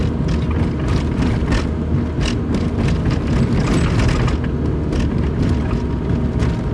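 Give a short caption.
Car driving slowly on a cracked, patched rural asphalt road, heard from inside: steady engine and tyre rumble with frequent short knocks and rattles as the car goes over the cracks and bumps.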